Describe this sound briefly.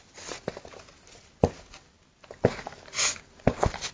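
Soft scattered scuffles, taps and rustles of a small dog playing on the floor.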